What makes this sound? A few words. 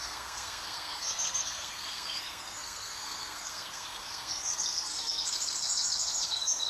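songbird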